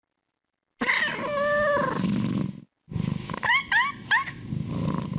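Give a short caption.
Domestic cat vocalising.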